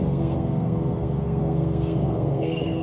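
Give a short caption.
Steady low mechanical hum outdoors.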